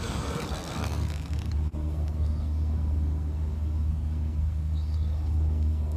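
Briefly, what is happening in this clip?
Hooked catfish splashing at the surface as it is reeled in to the bank.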